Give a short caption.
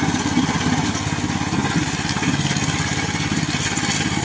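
Engine of a remote-controlled tracked mower running steadily as it cuts tall dry grass and weeds.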